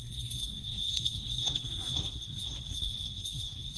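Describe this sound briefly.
A faint, steady high-pitched ringing tone over a low hum, with a couple of faint clicks.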